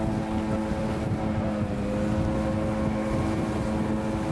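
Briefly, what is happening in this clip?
Small boat motor running under power through river rapids, over the rush of churned water and wind.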